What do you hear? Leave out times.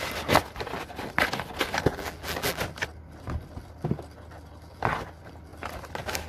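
Packaging being handled: cardboard and paper rustling with scattered taps and clicks.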